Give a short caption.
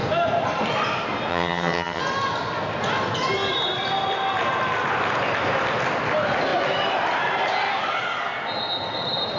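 Basketball being dribbled and bounced on a hardwood gym floor during play, with short high squeaks from sneakers, under a steady hubbub of voices from players and spectators in a large, echoing gym hall.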